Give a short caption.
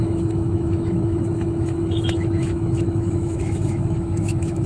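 A steady machine hum with one constant mid-low tone over a low rumble, holding the same level throughout, with a few faint clicks on top.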